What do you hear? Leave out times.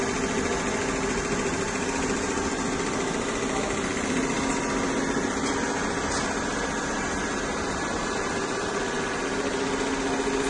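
Single-head multi-needle embroidery machine running steadily, its needle bar stitching at a fast even rate with a mechanical hum.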